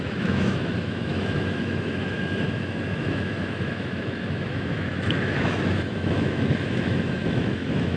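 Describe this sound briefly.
Motor scooter riding along at steady speed, engine and road noise mixed with wind rushing over a clip-on microphone.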